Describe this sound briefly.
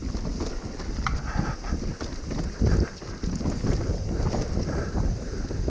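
Wind buffeting the camera microphone over the rattle and rumble of a Trek Remedy full-suspension mountain bike running fast down a rough dirt trail.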